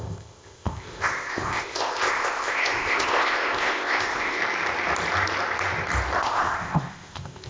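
Audience applauding, the clapping building about a second in and dying away near the end.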